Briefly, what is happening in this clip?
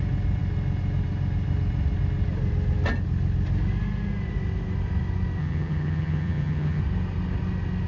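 2009 Dodge Ram 3500 HD wrecker's engine running while the hydraulic boom and wheel-lift are worked.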